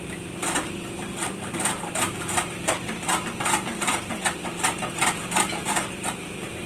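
Peeled bottle gourd grated on a stainless-steel box grater: a rasping stroke about three times a second, stopping near the end.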